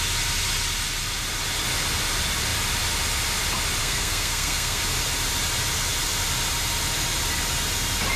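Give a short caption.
Shelled corn pouring from a hopper-bottom trailer's opened gate through a steel grate into a receiving pit: a steady rushing hiss over a low machinery hum.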